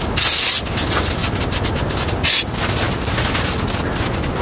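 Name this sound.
aerosol spray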